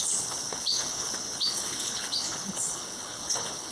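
A bird chirping in short, quick falling notes, about one every second, over a steady high insect drone.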